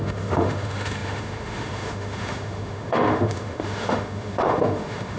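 A white ceramic plate being picked up and set down on a plastic cutting board: a few light knocks and clinks, the loudest a little over two and a half seconds in, over a low steady hum.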